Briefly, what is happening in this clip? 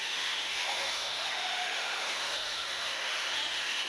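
Several two-stroke Parilla kart engines racing at high revs, their notes overlapping. The pitch falls as the karts brake for the corners and climbs again as they accelerate out, over and over.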